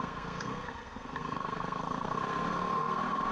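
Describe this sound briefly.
A small engine revving up and down.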